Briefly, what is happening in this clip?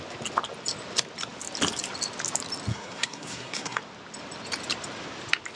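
Footsteps on a dry, stony dirt trail: irregular crunches, scuffs and small clicks of loose grit and stones underfoot.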